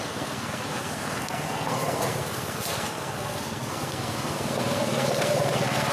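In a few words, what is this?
vehicle engine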